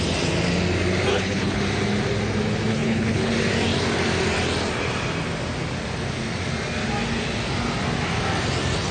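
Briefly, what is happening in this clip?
Steady passing road traffic: cars and SUVs going by with continuous engine and tyre noise.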